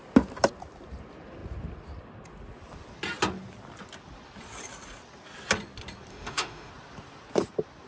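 Camp gear being handled: a metal lantern-hanging pole being set up and a rechargeable lantern being handled, giving about eight sharp clicks and knocks at uneven intervals.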